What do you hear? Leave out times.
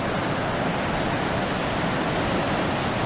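Ocean surf breaking close to shore.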